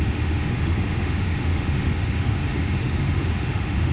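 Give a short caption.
Steady, unchanging low rumble of a vehicle engine.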